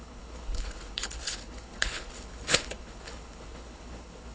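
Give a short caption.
Sports card packs being torn open and the cards handled.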